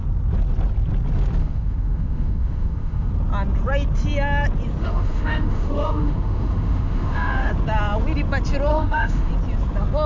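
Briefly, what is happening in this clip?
Inside a moving car on a dirt road: a steady low rumble of engine and tyres.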